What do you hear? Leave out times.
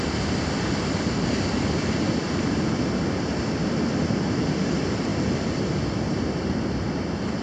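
Ocean surf breaking and washing over lava rocks, a continuous rush of churning water with no pauses.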